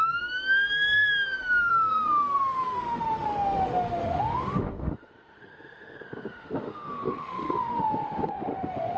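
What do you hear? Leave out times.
Wailing siren of a Scania G480 heavy rescue fire truck on an emergency run.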